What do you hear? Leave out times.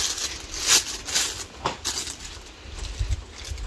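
A clear plastic piping bag crinkling and rustling as cream is spooned into it, with scattered short clicks and scrapes.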